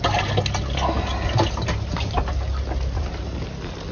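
Water sloshing and splashing in a boat's live well as an arm reaches in to grab bass, with small irregular drips and splashes.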